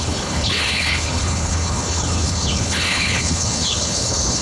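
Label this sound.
animal call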